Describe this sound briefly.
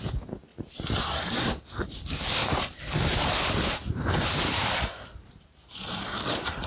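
A box cutter slitting the packing tape on a large cardboard box, in several strokes with short pauses between.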